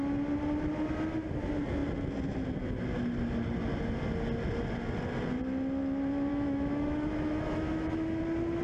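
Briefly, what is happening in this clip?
INEX Legend race car's Yamaha four-cylinder motorcycle engine running at racing speed, heard on board the car with wind and tyre noise.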